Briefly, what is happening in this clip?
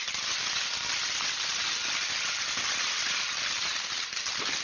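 Several crackling fountain fireworks burning at once: a dense, continuous crackle of rapid pops over a hiss of spraying sparks.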